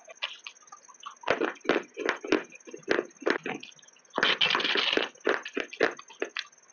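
Chunks of baked clay pot crunching between the teeth as they are chewed: a quick run of sharp, brittle crunches, with a longer, denser crunch about halfway through.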